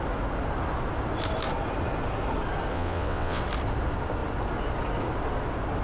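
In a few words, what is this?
camera shutter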